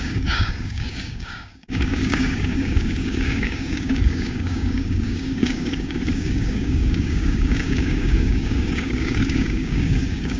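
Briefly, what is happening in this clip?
Mountain bike riding along a dirt singletrack trail: steady noise of the tyres rolling over the dirt and the bike rattling on the bumps, with a low rumble underneath.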